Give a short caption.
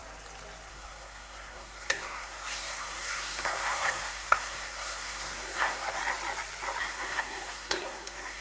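Sliced onions and garlic paste sizzling in oil in a non-stick pan.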